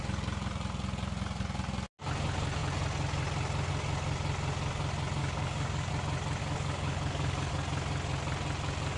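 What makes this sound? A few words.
diesel engine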